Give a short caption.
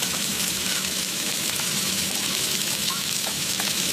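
Thick marbled wagyu beef steak sizzling steadily on a hot teppanyaki steel griddle, fat spitting in small crackles.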